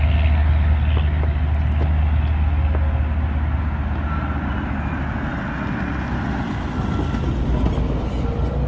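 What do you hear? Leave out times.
Narrow-gauge diesel locomotive of the Darjeeling Himalayan Railway working slowly past with its coaches, its engine a deep steady drone that eases off as the train draws away.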